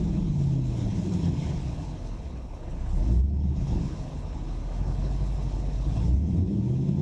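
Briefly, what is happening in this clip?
2008 Holden Commodore's 6.0-litre V8 revved while the car stands still.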